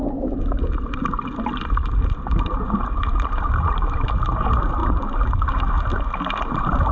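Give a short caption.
Underwater sound of a diver's breathing bubbles: long stretches of bubbling and gurgling over a steady low rumble, with two short lulls.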